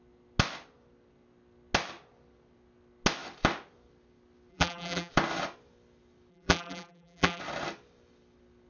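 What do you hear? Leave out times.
High-voltage capacitor bank (5.5 kV, 50 µF) discharging through a tomato between two electrodes: about a dozen sharp, loud cracks at irregular intervals, some trailing off in a brief crackle. A steady hum and a faint high whine sound beneath them. The last crack is the loudest and has the longest tail as the tomato bursts, and the hum stops soon after.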